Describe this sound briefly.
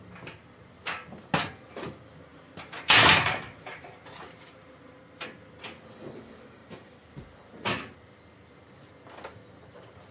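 Scattered knocks, clunks and rattles of handling inside an empty sheet-metal van cargo area.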